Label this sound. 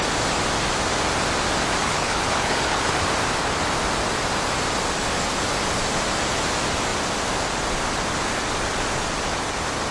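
hiss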